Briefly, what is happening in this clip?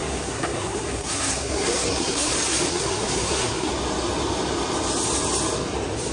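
Gas ring burner running steadily with a large flame under a small pot of bubbling frying oil, with a few sharp clicks here and there.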